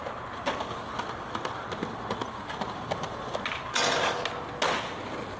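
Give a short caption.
Skateboard wheels rolling on concrete and asphalt, with several sharp board impacts from pops and landings.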